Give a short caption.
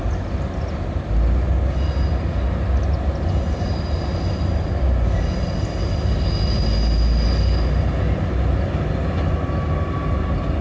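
Diesel-hauled EXO commuter train passing slowly at close range, its locomotive engine running with a steady low drone.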